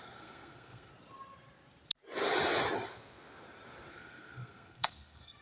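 A man blowing out cigarette smoke in one long breath close to the microphone, about two and a half seconds in, just after a sharp click. A few small mouth clicks follow near the end.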